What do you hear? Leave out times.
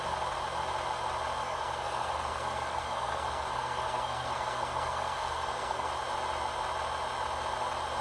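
Electric hydraulic pump of a ScaleART RC Palfinger loader crane running steadily while the crane boom lifts and telescopes out.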